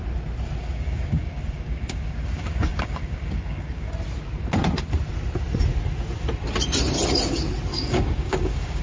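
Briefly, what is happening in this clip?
Scania R tractor unit's diesel engine idling, a steady low rumble heard from inside the cab. A few sharp clicks and knocks cut through it.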